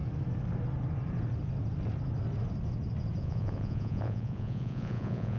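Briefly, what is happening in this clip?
BMW E46 drift car's engine running steadily, heard from a hood-mounted camera as the car drives.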